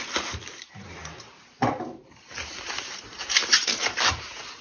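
Plastic foam wrapping being pulled off a large wax candle in a cardboard box: rustling and crinkling, with a sharp scrape about two seconds in and a quick run of scratchy rips near the end.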